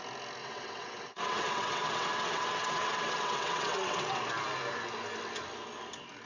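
KitchenAid stand mixer's motor running its flat beater through powdered-sugar icing in a steel bowl: steady at low speed, then switched to a higher, louder speed about a second in. Its whine drops in pitch and the sound fades gradually toward the end.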